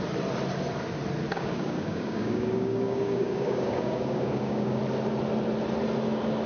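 Jet ski engines running hard in a race, over a steady rush of noise. About two and a half seconds in, one engine climbs in pitch as it revs up.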